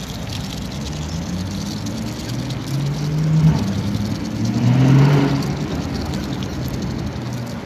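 Low motor-vehicle engine hum that swells to its loudest about four and a half to five and a half seconds in, then fades.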